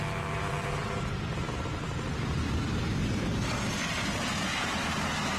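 Jet noise from a Boeing 737-800's CFM56 turbofan engines as the airliner rolls down the runway just after touchdown: a steady rushing roar that turns hissier about three and a half seconds in.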